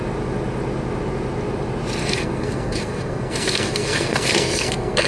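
A brown paper envelope crinkling and rustling as it is handled and pulled out of a car's glove box, briefly about one and a half seconds in and again for a second or two near the end. Under it runs a steady low hum inside the car.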